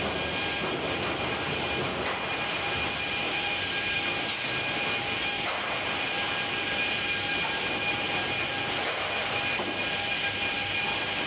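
Timber planing and stacking line running: chain conveyors and machinery make a loud, steady rattling din with a constant high whine over it.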